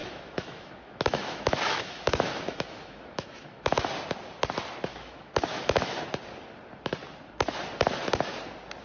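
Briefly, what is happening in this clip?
Fireworks display.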